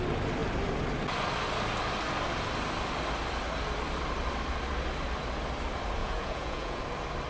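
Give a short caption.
Steady rumble of motor vehicles.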